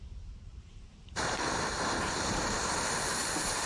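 A firecracker fuse catches about one and a half seconds in and burns with a loud, steady hiss as it throws sparks.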